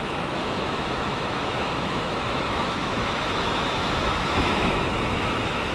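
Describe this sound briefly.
Ocean swell breaking and washing against sea rocks: a steady rush of surf, with wind noise on the microphone.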